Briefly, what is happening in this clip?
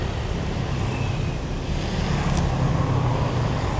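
Street traffic: motorbikes and cars passing along the road, their engines swelling and fading.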